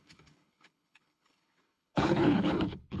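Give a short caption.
Canoe on the water: irregular paddle splashes and water against the hull. It comes as a series of short segments that start and stop abruptly.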